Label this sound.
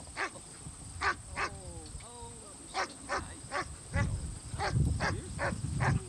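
puppy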